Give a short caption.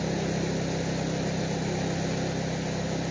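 Small single-cylinder gasoline engine pull-started with its recoil starter.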